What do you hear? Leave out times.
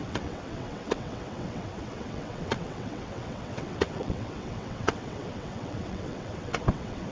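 Hand-held modelling tool worked over the detail lines of tooled leather on a marble slab, giving about a dozen sharp, short clicks at irregular intervals over a steady hiss.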